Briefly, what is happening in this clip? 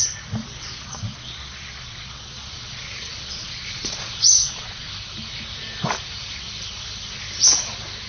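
Forest ambience.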